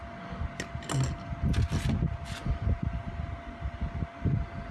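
Small plastic model-kit parts being cut and handled: several sharp plastic clicks and snaps in the first half, over soft rustling of fingers on plastic.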